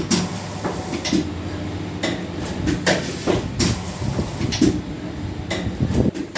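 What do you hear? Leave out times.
Pusher-type vertical pouch packing machine running through its cycle as it forms, fills and cuts sachets.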